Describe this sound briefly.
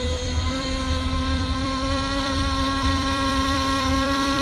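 3.5 cc two-stroke glow engine of a radio-controlled FSR-V racing boat running flat out, a steady high-pitched whine that barely changes in pitch as the boat speeds across the water.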